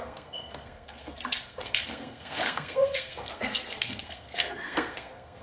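German shepherd puppies scrambling and scuffling on a plastic step, with many short clicks and knocks and a couple of short whimpers.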